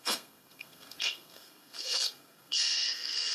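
Breathy noises close to a microphone: a short sniff-like sound, a sharp click about a second in, then a long hissing breath starting about two and a half seconds in.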